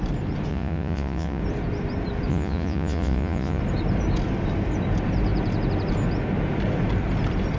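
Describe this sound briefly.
Steady engine and tyre road noise inside a moving car's cabin as it drives along at low speed.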